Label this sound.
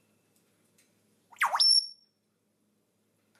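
parrot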